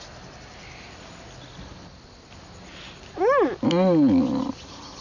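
A quiet stretch, then, about three seconds in, a small child and a man make short wordless vocal sounds that rise and fall in pitch. The child's higher voice comes first and the man's lower voice overlaps it.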